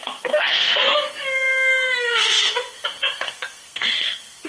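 Domestic cat meowing: one long meow that rises at the start, holds a steady pitch for about two seconds, and drops away at the end.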